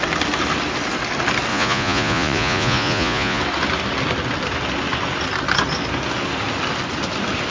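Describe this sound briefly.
IHC HO-scale steam locomotive and passenger cars running on model railroad track: a steady whir with many small clicks of the wheels on the rails.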